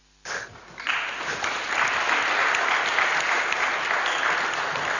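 Congregation applauding, starting about half a second in and easing off slightly toward the end.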